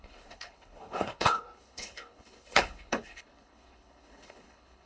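Sheet-metal cover and metal chassis knocking and clinking as they are handled, a handful of sharp knocks in the first three and a half seconds, some with a short metallic ring, then quiet.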